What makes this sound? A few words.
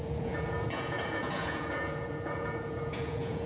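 barbell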